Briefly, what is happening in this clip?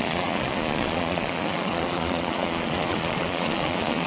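Small river rushing over a rocky riffle close by: a steady wash of whitewater.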